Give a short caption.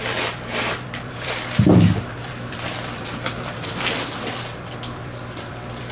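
Plastic poly mailer rustling and crinkling as it is handled.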